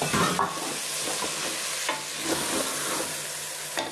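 A spatula stirring soaked basmati rice through sizzling masala in a metal pressure cooker pan, with a steady sizzle and a few short scrapes of the spatula against the pan.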